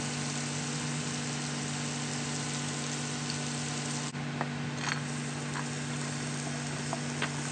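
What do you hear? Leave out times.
Oil sizzling in a frying pan as marinated chicken tikka pieces on skewers fry, with occasional sharp clicks of metal tongs turning them and a steady low hum behind.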